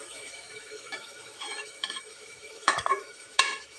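Perforated metal ladle stirring and scooping cooked pea rice in an aluminium pressure cooker: a few light clinks, then sharper knocks of metal against the pot in the last second and a half.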